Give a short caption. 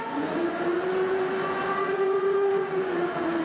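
A self-feeding router table's four 2-1/4 hp routers and dust vacuum switch on and spin up to a high steady whine.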